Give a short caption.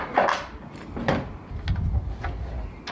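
Hollow aluminium profiles of a kit patio roof knocking and clinking against each other as they are handled and laid on the grass, a string of separate knocks.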